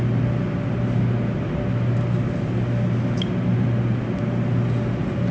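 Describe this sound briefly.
Steady low hum with an even hiss behind it: the room tone of an indoor space, with no distinct sound from the lift.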